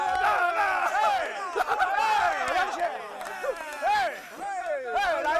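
A group of men shouting and cheering at once, many excited voices overlapping without a break, celebrating a home run.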